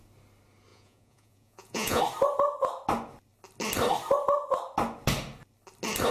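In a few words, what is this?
cough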